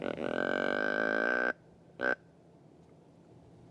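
Whitetail deer grunt call blown close by: one long buzzy grunt of about a second and a half that cuts off sharply, then a short grunt half a second later.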